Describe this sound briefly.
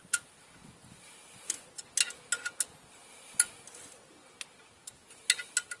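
Hand ratchet clicking in short, irregular runs of sharp metallic clicks as the clutch pressure plate bolts are tightened.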